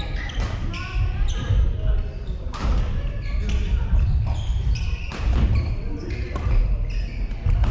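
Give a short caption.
Badminton rackets hitting shuttlecocks, sharp hits at irregular intervals from several courts, echoing in a large gym hall, over people's voices.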